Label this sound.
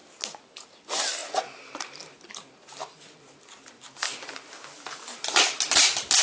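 dog puzzle toy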